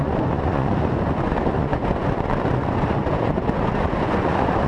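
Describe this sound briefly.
Steady rushing wind on the microphone of a camera mounted outside a moving vehicle, over the vehicle's road and driving noise.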